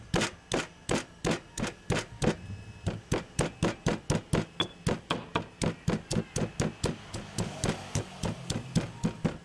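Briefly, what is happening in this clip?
Stone pestle pounding in a stone mortar, crushing shallots, garlic and chillies into a spice paste.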